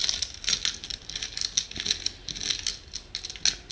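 Silver anklet chain with its small bells clinking and rustling irregularly as fingers fish it out of a small ceramic bowl of silver-cleaning dip.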